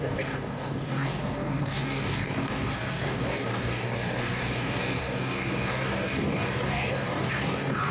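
Steady low engine hum of the vehicle towing a helicopter shell on a pull-around ride, heard from inside the shell.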